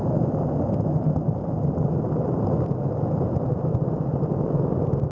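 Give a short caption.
Electric skateboard rolling fast over asphalt: a loud, steady rumble of the wheels and board on the road surface.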